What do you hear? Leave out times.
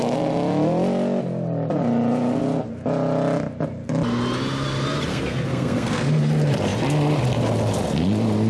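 Rally cars with turbocharged four-cylinder engines driven flat out on a gravel stage, one after another. Each engine climbs in pitch and drops again through quick gear changes, over the noise of tyres on loose gravel.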